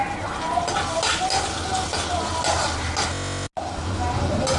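Steel spoon stirring ginger-garlic paste into onions frying in oil in a pan: a light sizzle with scattered clinks of the spoon against the pan. The sound drops out for a moment about three and a half seconds in.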